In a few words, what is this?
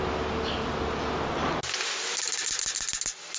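ratchet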